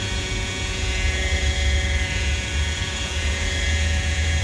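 Hirobo Sceadu RC model helicopter running on the water with its rotor spinning: a steady whine over a deep rumble.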